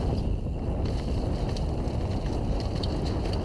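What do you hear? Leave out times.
Mondraker Dune RR mountain bike ridden fast downhill.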